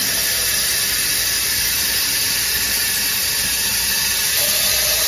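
Cold water running steadily as it is poured to fill a pressure cooker's stainless inner pot up to the max fill line.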